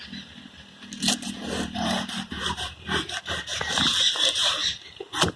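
A crumpled ball of aluminium foil crinkling and scraping against the chrome trim of a car tail lamp in quick, irregular rubbing strokes, scrubbing rust off the nickel-chrome plating. A faint low hum runs underneath for the first couple of seconds.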